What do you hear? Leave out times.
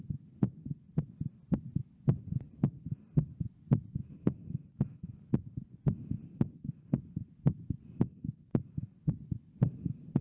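A woman's heartbeat picked up through a microphone on the chest, beating quickly and evenly over a steady low hum. The rate is raised from exercise, still recovering after a workout.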